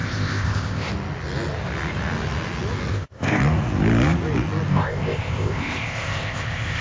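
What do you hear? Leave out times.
Many motocross dirt bikes racing on the track together, their engines revving and buzzing over one another.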